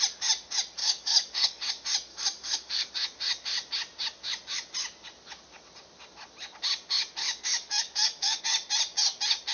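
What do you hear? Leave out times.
Green woodpecker nestlings begging from inside a tree-hole nest.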